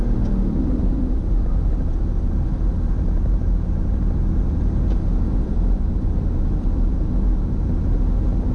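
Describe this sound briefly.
A Toyota Land Cruiser 4x4 driving off-road, heard as a loud, steady low rumble of engine and tyres.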